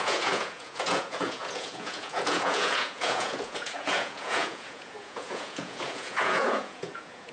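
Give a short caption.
Packing tape being cut and torn from a cardboard shipping box and its flaps pulled open: a long run of irregular short scraping, tearing and rustling sounds of tape and cardboard.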